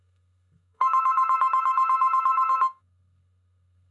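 A telephone ringing once: a fast-pulsing two-tone trill lasting about two seconds, starting about a second in.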